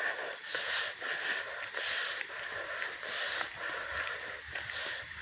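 A steady, high-pitched chorus of night insects, with a soft swishing burst about every second and a half.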